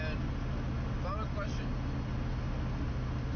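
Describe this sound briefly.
Semi-truck cab interior at highway speed: the diesel engine and road noise make a steady low drone that does not change.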